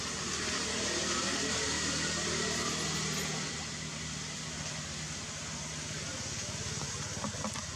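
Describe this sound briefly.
Steady outdoor traffic background.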